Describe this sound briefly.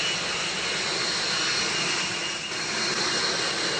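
F-35B jet engine running on the flight deck with a steady high whine.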